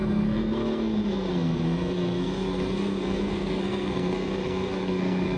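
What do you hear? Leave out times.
Limited Prostock pulling tractor's turbocharged diesel engine at full power under load during a pull.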